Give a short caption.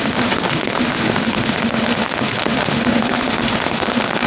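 Rain falling in woodland, a dense patter of countless small drop ticks on the dead leaves and branches, over a low steady hum.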